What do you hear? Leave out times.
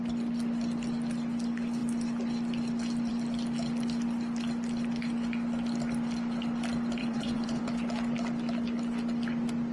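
Wire balloon whisk beating softened butter in a glass bowl: quick light clicks of the wires against the glass, over a steady low hum.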